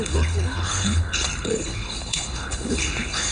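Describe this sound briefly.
Indistinct voices over outdoor background noise.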